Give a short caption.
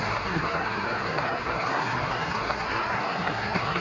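Small trickling waterfall.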